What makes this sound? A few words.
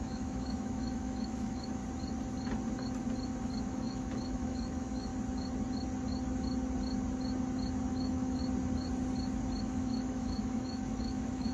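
cricket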